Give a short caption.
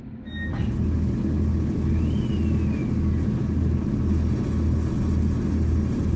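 Class 09 diesel shunter's English Electric six-cylinder engine running as it hauls coaches past, with the rumble and scattered clicks of the rolling coaches fading away.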